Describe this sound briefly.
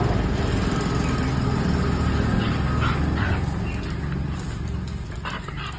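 Two dogs play-fighting, with dog sounds over a low steady rumble.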